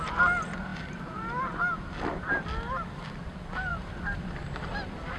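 Geese honking, fairly faint short calls coming again and again, with a few light clicks near the end.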